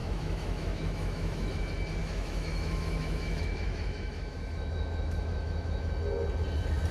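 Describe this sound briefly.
Diesel freight locomotives passing at close range, their engines making a deep rumble throughout.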